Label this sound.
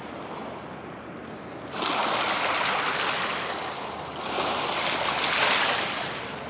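waves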